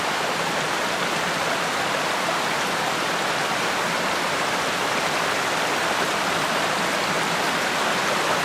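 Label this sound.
stream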